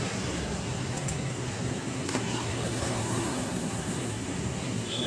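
Steady road traffic: a motor scooter and a small car driving past, their engines and tyres making a continuous hum.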